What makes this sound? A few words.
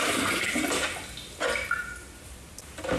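liquid pouring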